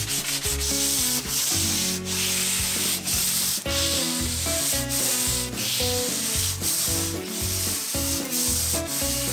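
Sandpaper rubbed by hand back and forth along the edge of a hardwood monkey pod slab, in repeated scratchy strokes about once a second.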